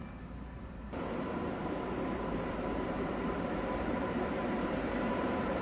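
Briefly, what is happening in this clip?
Electric train running on the station tracks.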